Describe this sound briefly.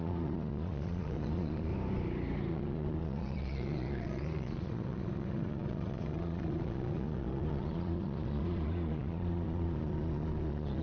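Go-kart heard from onboard while lapping a track, its motor running continuously with the pitch rising and falling as the throttle comes on and off. Short bursts of tyre squeal come through the corners several times.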